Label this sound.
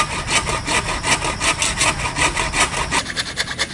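hand saw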